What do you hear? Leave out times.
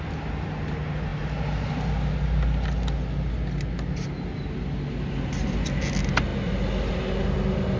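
A motor vehicle's engine running nearby.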